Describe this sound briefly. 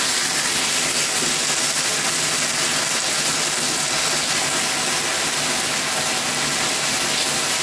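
Meat sizzling steadily on a hot Korean barbecue grill.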